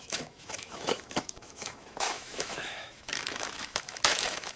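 Plastic bag around a new brake rotor crinkling and rustling as it is pulled open in its cardboard box, with scattered clicks and knocks.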